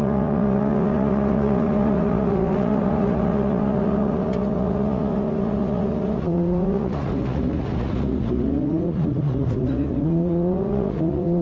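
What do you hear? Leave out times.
Side-by-side UTV engine heard on board, loud.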